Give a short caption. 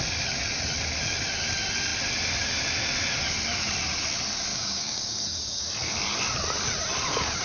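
Axial Wraith RC rock crawler driving over dirt and rocks: its electric motor and geared drivetrain whine steadily over rough rumbling from the ground.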